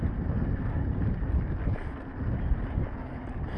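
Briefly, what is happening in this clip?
Mountain bike ridden fast on a dirt track: loud wind buffeting the action camera's microphone over the rumble of knobby tyres on gravel, with occasional short rattles and clicks from the bike over bumps.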